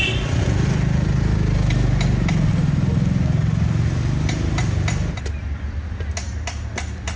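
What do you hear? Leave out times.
A motor vehicle's engine rumbling as it passes close by.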